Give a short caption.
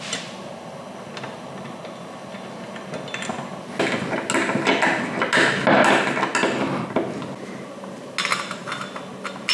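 Polished metal parts of an electric coffee grinder being fitted together by hand: scattered clicks, clinks and knocks of metal on metal, with quiet gaps between.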